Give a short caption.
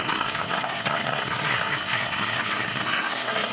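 Breaded yellow perch deep-frying in hot oil in a cast-iron pot, a steady crackling sizzle with many small pops, over a steady low hum.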